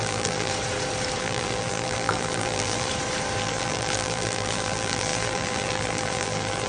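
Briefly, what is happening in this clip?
Canned mackerel with onion, tomato and peppers sizzling in oil in a frying pan, an even steady sizzle, with a steady hum underneath.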